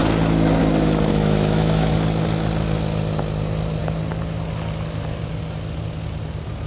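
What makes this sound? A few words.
car engine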